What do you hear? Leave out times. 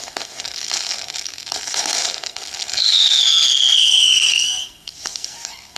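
Fireworks display.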